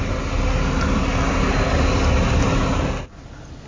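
Steady outdoor ambient rumble with a hiss over it, cutting off abruptly a little over three seconds in.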